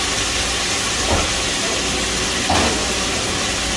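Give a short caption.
Veggies and kielbasa sizzling in olive oil in a frying pan, a steady hiss, with three sharp kitchen knocks.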